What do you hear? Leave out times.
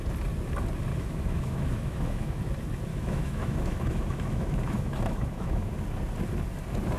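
Car driving slowly along a sandy dirt road: a steady low rumble of tyres and engine.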